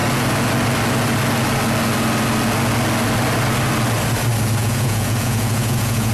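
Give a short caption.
1968 Mercury Cougar's carbureted V8 running steadily at a high idle, around 2200 rpm, on its first start after sitting 15 years. It is kept going on an aerosol sprayed into the carburetor while the fuel pump primes, and the carburetor is not yet tuned.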